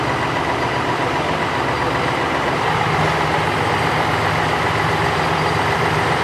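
Diesel engine of a MAN fire engine running steadily at close range, rising slightly about two and a half seconds in.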